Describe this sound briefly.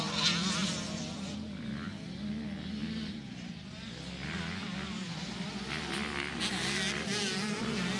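Youth motocross bikes racing on a dirt track, their engines revving up and down in pitch as the riders open and close the throttle.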